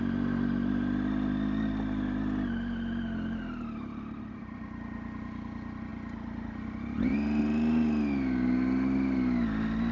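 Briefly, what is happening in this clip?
Triumph Tiger 800 XCx's inline three-cylinder engine running at low road speed.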